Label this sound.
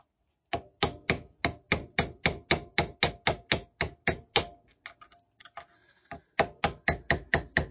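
hammer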